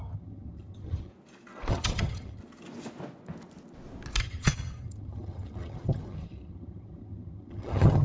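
Sparse Foley effects: a few separate dull thuds, the loudest about one and a half, four and seven and a half seconds in, with light rattles and rustles between stretches of quiet room tone.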